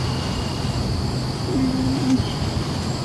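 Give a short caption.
A black bear cub calling for its mother.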